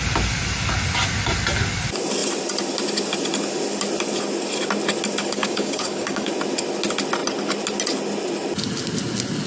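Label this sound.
frying pan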